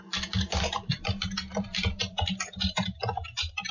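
Typing on a computer keyboard: a fast, continuous run of key clicks as a line of text is entered.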